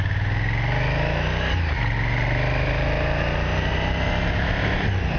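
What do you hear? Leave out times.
Honda Africa Twin's 1000cc parallel-twin engine pulling away and accelerating.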